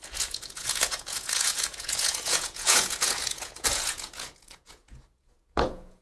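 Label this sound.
foil wrapper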